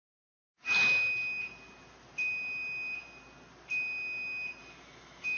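LiftMaster belt-drive garage door opener beeping: four high-pitched beeps starting about a second in, each under a second long and about one and a half seconds apart, the first the loudest. This is the opener's signal, with slow light flashes, that the door has reversed on contact with an obstruction during the safety reversal test.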